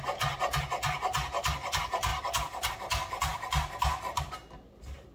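Chef's knife chopping green onion on a bamboo cutting board: a quick, even rhythm of about four cuts a second that stops about four and a half seconds in.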